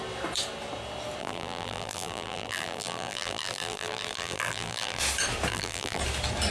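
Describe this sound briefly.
Eating utensils clicking and scraping against bowls: wooden chopsticks on a ceramic rice bowl and a spoon in a stainless-steel bowl, in many short, irregular clicks.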